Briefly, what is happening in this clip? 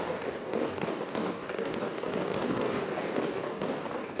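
Fireworks display going off continuously: dense, rapid crackling and popping from fountains and bursting shells.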